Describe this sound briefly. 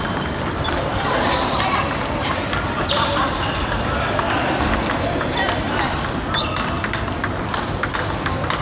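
Table tennis balls struck by rubber paddles and bouncing on tables.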